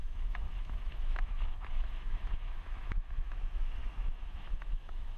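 Wind buffeting the microphone of a bicycle-mounted camera while riding: a loud, steady low rumble and hiss, with scattered short clicks and rattles.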